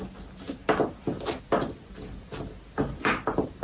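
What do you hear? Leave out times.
Baked chocolate macaron shells being picked up and turned over on a baking mat: a scatter of faint, irregular taps and clicks.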